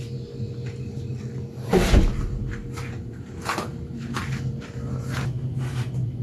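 A wooden door being opened and handled: a heavy thump about two seconds in and a few light knocks and clicks, over a steady low hum.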